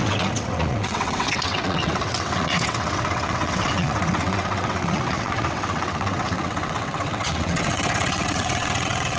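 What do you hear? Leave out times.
Swaraj 744 FE tractor's three-cylinder diesel engine running steadily while pulling a loaded trailer.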